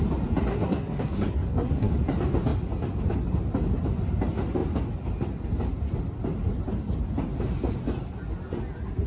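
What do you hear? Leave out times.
R62A New York City subway train pulling into a station on elevated track, its wheels clattering over rail joints in a loud, rapid clickety-clack.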